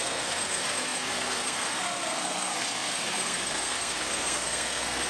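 Vacuum pump of a precast-concrete vacuum lifter running steadily: a loud even hiss with a thin, high whine held over it, and a low rumble swelling near the end.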